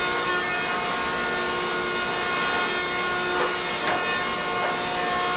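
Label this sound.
wood planer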